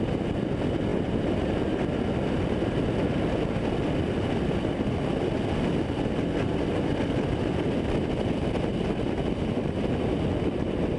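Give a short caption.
Race car engine running at racing speed, heard from inside the car's cockpit: a loud, steady drone without let-up.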